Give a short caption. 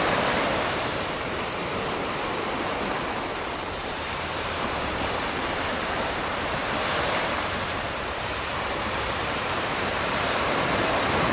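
Surf washing onto a sandy beach.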